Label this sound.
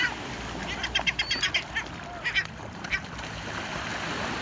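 seabirds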